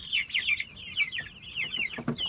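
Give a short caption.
A crowd of young meat-bird chicks peeping without pause, many quick high chirps overlapping.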